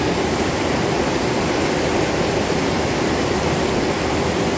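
Steady rushing of a shallow, muddy river flowing around rocks.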